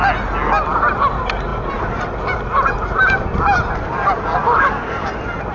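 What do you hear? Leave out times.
A flock of geese honking continuously, many short calls overlapping one another.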